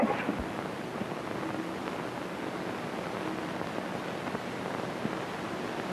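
Steady hiss of an old optical film soundtrack, with a few faint knocks in the first half-second.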